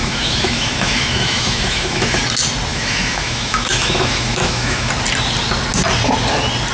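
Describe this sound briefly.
A screwdriver clicking and tapping against the metal of a Yamaha XJ900S carburettor bank as its screws are worked loose: scattered light clicks.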